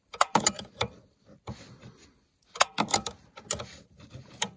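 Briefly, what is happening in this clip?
A 10 mm wrench clicking and clinking on a snowmobile battery terminal bolt as it is tightened, in short bursts of quick metallic clicks separated by pauses.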